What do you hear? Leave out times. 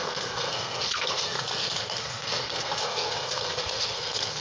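Water drops pattering in irregular light ticks over a soft steady hiss.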